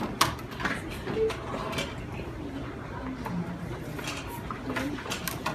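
Scattered light knocks and clicks of children handling small whiteboards, markers and dice on tables, a few sharp ones about a second in, at two seconds and twice near the end, with faint children's voices in between.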